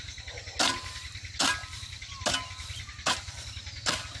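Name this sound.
hoe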